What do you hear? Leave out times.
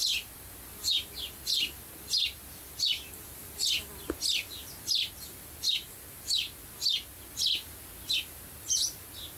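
Sparrow chirping.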